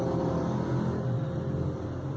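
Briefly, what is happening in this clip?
Nylon-string classical guitar's final strummed chord ringing and slowly fading away.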